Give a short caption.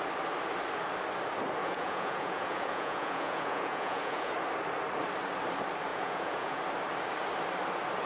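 Steady rushing of wind and sea water, an even, unbroken noise with no distinct waves breaking.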